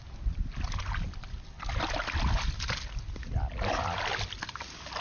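Irregular splashing and sloshing of muddy water as a drainage ditch is dug out. It comes in two longer bursts, about two and four seconds in, over a steady low rumble.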